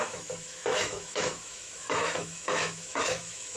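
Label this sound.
knife scraping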